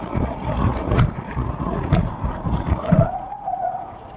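Water-play area ambience through a wet action-camera microphone: irregular low rumbling and thuds, two sharp taps about one and two seconds in, and a brief high call, like a distant child's shout, around three seconds in.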